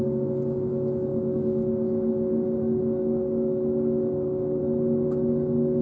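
Steady hum made of several constant tones, heard inside the cabin of an Airbus A321neo airliner whose systems are running.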